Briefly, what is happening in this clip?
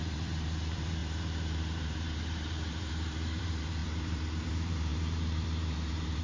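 Single-engine light aircraft's piston engine and propeller droning steadily in flight, heard from inside the cockpit.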